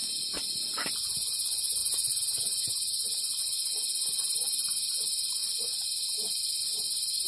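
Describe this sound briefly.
Steady, high-pitched chorus of insects, continuous throughout, with scattered faint clicks and knocks.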